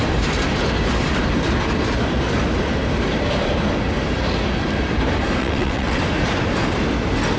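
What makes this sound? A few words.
freight train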